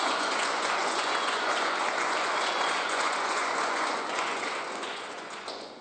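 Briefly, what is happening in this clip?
Audience applauding.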